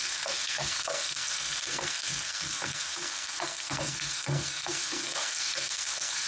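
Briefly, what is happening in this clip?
Sliced onions sizzling in hot oil in a nonstick pan, with a steady hiss.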